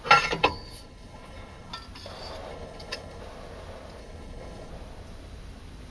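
Steel knife blade being handled: a quick cluster of sharp metallic clinks near the start, then a few faint taps over a low, steady background hum.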